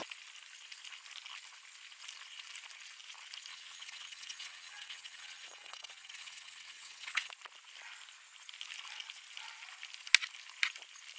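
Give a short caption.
Pot of pumpkin pieces simmering on the heat, a steady bubbling hiss, with a few sharp clicks.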